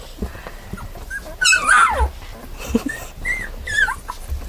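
Two-week-old border collie puppies whimpering: a high-pitched cry that slides down in pitch about one and a half seconds in, the loudest sound, then a few shorter whines near the end.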